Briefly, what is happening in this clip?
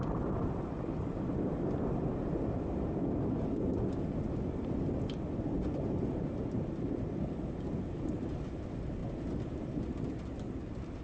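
Thunder rolling over steady rain.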